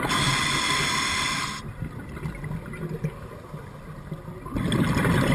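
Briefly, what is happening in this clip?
Scuba diver breathing underwater through a regulator.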